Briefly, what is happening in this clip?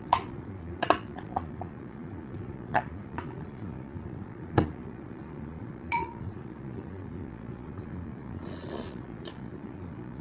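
A metal fork and spoon clinking and scraping against a ceramic bowl.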